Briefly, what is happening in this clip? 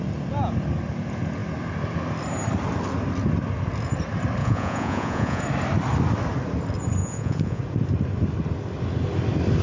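Road traffic heard from a moving bicycle: cars and motorcycles running past over a constant rush of noise.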